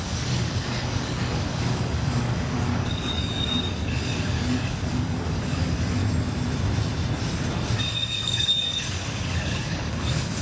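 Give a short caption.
Freight train of autorack cars rolling past close by: a steady, loud rumble of wheels on rail. Brief high wheel squeals come through a few times as the flanges grind on the sharp curve.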